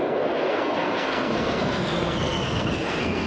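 A-10 Thunderbolt II's twin General Electric TF34 turbofan engines during a low pass: a loud, steady rush of jet noise with a high whine that slides down in pitch from about one and a half seconds in as the jet goes by.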